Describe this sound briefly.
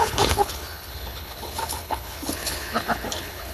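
Hens clucking.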